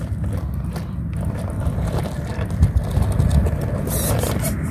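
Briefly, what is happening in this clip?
Radio-controlled Redcat Gen8 scale rock crawler inching over rock and loose gravel: irregular crunching and crackling of tyres and stones.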